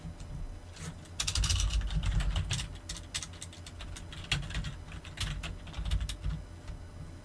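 Typing on a computer keyboard: irregular key clicks, with a low uneven rumble underneath.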